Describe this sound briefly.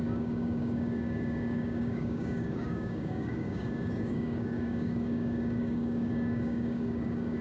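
Jet airliner's turbofan engines at takeoff thrust, heard from inside the cabin.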